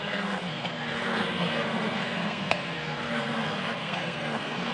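Formula 4 single-seaters, Tatuus cars with 1.4-litre turbocharged four-cylinder engines, running as they pass one after another. There is one sharp click about halfway through.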